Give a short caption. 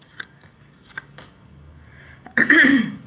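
Tarot cards being handled, with a few light clicks and taps as cards are shuffled and laid on the table.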